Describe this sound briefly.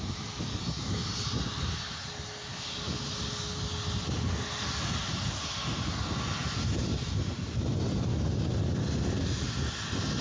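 Boeing 737 MAX 8 jet engines (CFM LEAP-1B) running at low thrust as the airliner moves along the runway.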